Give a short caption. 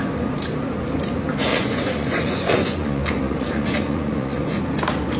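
Close-miked eating sounds: wet chewing, lip smacks and finger-sucking on braised chicken legs, many short clicks over a steady hiss.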